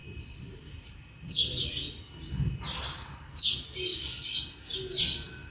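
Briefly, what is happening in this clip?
Bird chirping repeatedly in the background.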